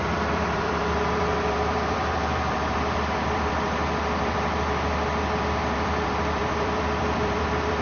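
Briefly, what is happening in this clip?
Gardner 6LXB six-cylinder diesel engine of a 100 kVA generating set running steadily at its governed generator speed of 1500 rpm.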